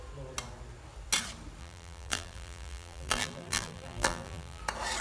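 Metal spatula scraping and clacking against a metal wok as sliced beef is stir-fried, with a low sizzle underneath. There are several sharp metal-on-metal clicks, then a longer scrape near the end.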